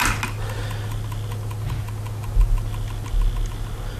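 A couple of small clicks as metal rivet nuts knock about in a clear plastic box while one is picked out, followed by quiet room tone with a faint low hum.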